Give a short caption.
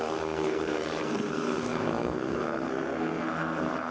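Speedway motorcycles' 500cc single-cylinder methanol engines running loudly, their pitch rising and falling as the bikes rev.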